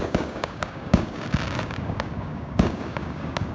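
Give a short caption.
Fireworks going off in a quick, irregular run of sharp bangs and cracks.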